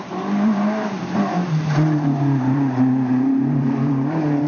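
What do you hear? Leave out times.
Peugeot 205 rally car's engine at high revs, rising and falling in pitch as the driver works through the gears and lifts for the corners while it passes.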